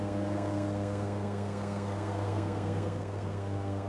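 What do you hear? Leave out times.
Titan Tornado II light aircraft's engine and propeller droning at a steady pitch, heard from inside the cockpit while descending low over fields on approach.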